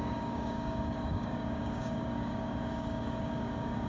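5-ton LG mini-split outdoor unit running steadily, its inverter compressor turning slowly and its condenser fans on: a constant hum with a few steady tones over an even whoosh of air.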